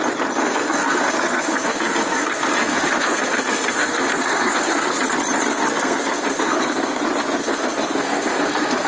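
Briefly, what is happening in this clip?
1899 Buffalo Pitts threshing machine running, a steady, fast mechanical clatter from its belts and moving parts while it threshes.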